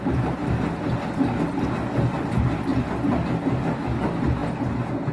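Beko WTK104121W washing machine tumbling its drum during a rinse, with water and laundry sloshing in the drum in an irregular low churning.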